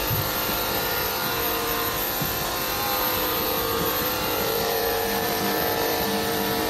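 Small cordless pet hair trimmer running with a steady electric buzz while clipping a dog's coat.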